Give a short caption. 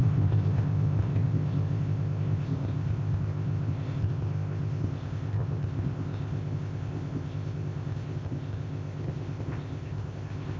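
A short beep from the control panel.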